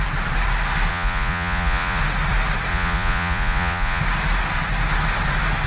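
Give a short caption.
Yamaha FZ6 motorcycle at steady highway cruising speed: wind rushing over the camera microphone, mixed with the 600 cc inline-four engine running steadily and road noise. Loud and unchanging throughout.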